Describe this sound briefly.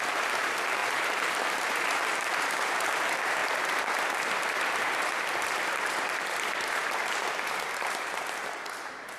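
Audience applauding steadily after a piano performance.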